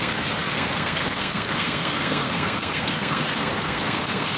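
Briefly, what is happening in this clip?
Steady rain falling, an even hiss of many small drops with fine ticks of individual drops, low in level.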